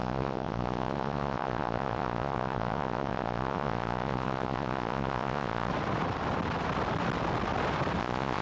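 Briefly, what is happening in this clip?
Wind rushing over the onboard camera's microphone on an open-cockpit racing car at speed, with the engine running steadily underneath.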